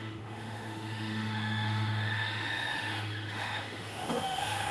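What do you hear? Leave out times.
Traxxas Rally VXL radio-controlled car's brushless electric motor whining, rising and falling in pitch as the car speeds up and slows down again and again, with brief breaks where the throttle is let off. A steady low hum runs underneath.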